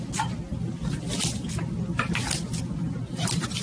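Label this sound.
kinetic sand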